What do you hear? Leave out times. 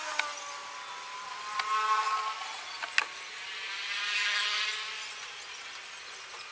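18 V cordless drill boring small pilot holes in a wooden speaker baffle, its motor run in many short trigger pulls that each whine up in pitch.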